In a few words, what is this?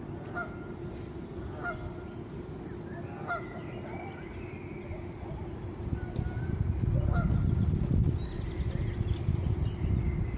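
goose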